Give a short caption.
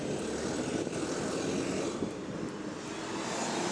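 ADL Enviro400 MMC double-decker bus with a hydraulic cooling fan pulling away from a stop, its engine running and growing louder.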